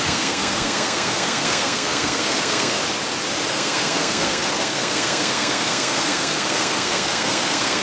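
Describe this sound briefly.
Steady, loud rush of a 21 m waterfall plunging into its rock pool, with water also tumbling over boulders in the stream below.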